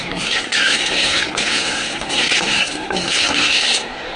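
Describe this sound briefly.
Wooden spatula stirring and scraping whole spices, coriander seeds and dried red chillies, as they dry-roast in a nonstick kadai.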